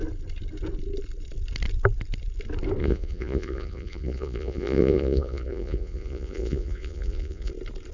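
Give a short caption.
Muffled underwater water noise: a low rumble and gurgling of water moving over a submerged action camera, with a steady low hum and scattered small clicks.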